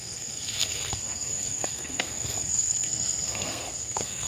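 A steady high-pitched chorus of insects, with a few faint splashes and drips of water as a net is lifted by hand from the water.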